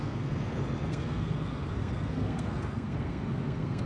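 Diesel engine of a KAI CC 203 diesel-electric locomotive running with a steady low rumble as the locomotive moves slowly during shunting.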